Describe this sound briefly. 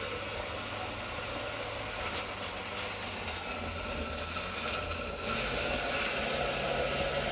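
Oster glass-jar blender running continuously, chopping and puréeing sofrito ingredients (peppers, cilantro, recao) as more are added.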